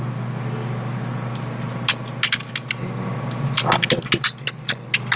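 Typing on a computer keyboard: a few separate keystrokes about two seconds in, then a quicker run of keystrokes over the last two seconds, over a steady low hum.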